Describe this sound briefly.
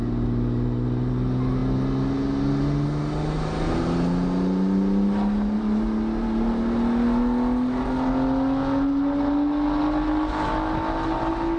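Nissan RB20DET turbocharged straight-six in a Mazda B2200 pickup, heard from inside the cab while driving.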